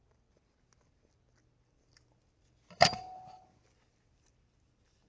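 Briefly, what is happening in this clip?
Metal fork tapping and scraping on a red divided plate while picking at fish, in sparse, short clicks.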